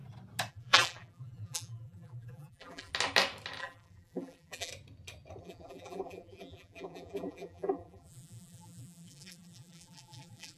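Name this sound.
drill press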